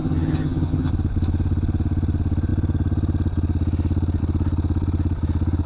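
Honda CRF230F single-cylinder four-stroke dirt bike engine running at low, steady revs with an even pulse.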